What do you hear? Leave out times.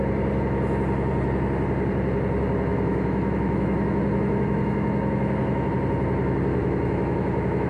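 The Hakone pirate ship Victory's engine running, heard from inside the passenger cabin: an unchanging drone with a thin steady tone above it.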